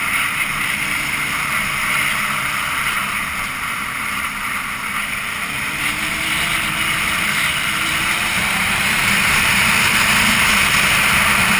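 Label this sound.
vehicle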